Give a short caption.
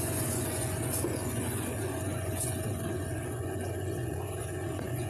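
Combine harvester running steadily while harvesting corn, heard from inside the cab: a constant low engine drone with a steady higher tone above it.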